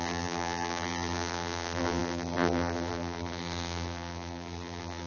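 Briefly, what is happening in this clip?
Another car driving through the concrete underground garage: a steady echoing rumble of engine and tyres.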